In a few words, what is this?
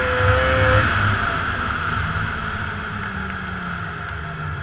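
snowmobile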